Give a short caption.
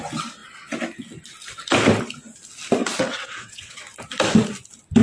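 Plastic stretch wrap crinkling and cardboard packing being cut and ripped away by hand, in a string of short, irregular rips and rustles.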